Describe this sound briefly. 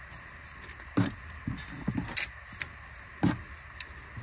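Sharp metallic clicks and clinks of vise-grip locking pliers being set and clamped onto a steering inner tie rod, a dozen or so irregularly spaced knocks with quiet between them.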